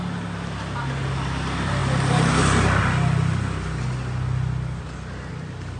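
A motor scooter approaching and passing close by with its engine running; the sound swells to its loudest about halfway through, then fades.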